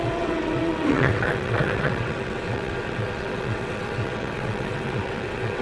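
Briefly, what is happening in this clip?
Carer Z65H electric forklift's hydraulic pump motor whining as the mast is raised.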